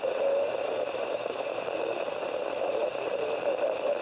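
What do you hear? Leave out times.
Amateur radio transceiver speaker hissing with static as a weak station transmits: a steady rush of noise with faint wavering tones under it, an unreadable signal.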